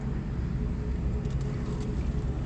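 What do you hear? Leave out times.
A steady low hum, like a motor running, with scattered light clicks on top.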